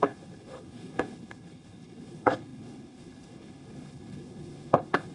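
Metallic clicks from the action of an antique double-action top-break .38 revolver being worked by hand. Sharp single clicks come about a second apart, then a quick pair near the end.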